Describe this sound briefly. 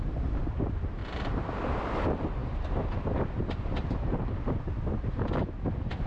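Strong wind buffeting the microphone aboard a sailing yacht, a steady loud rumble with the rush of wind and sea.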